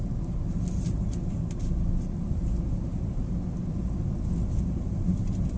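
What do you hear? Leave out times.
Steady low rumble of tyre, road and engine noise inside the cabin of a car cruising on an expressway, with a few faint ticks.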